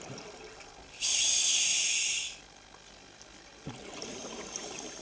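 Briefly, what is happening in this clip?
Rushing, hissing water coming in repeated surges.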